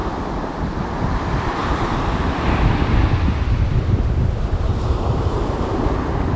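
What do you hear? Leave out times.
Ocean surf breaking on a sandy beach.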